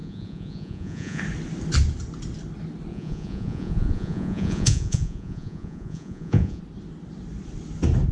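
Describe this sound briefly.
A scattering of sharp taps and knocks, about eight spread unevenly: a crow's feet and bill tapping on a metal balcony railing, over a low steady outdoor rumble. The crow is not calling.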